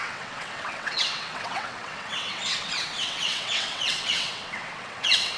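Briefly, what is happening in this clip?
Small birds chirping in short, scattered bursts over a steady outdoor background hiss.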